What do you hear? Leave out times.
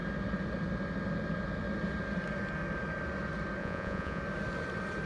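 The blower fan of an inflatable Christmas Grinch running steadily: a continuous hum with a constant high whine.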